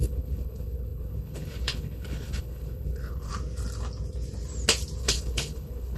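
Breaded baked chicken pieces being handled: a few soft crunches and sharp little clicks, clearest about one and a half seconds in and around four and a half seconds in, over a steady low hum.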